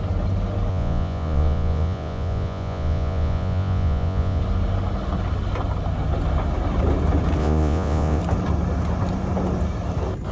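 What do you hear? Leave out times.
Heavy diesel earthmoving machinery, dump trucks and bulldozers, running steadily under load.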